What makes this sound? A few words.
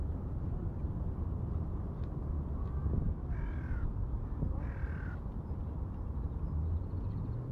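bird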